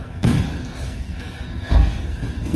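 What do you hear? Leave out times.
Grappling on foam mats: scuffing with scattered thuds of bodies and limbs hitting the mat.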